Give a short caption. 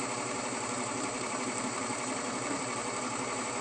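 Serger (overlock machine) stitching along a fabric edge.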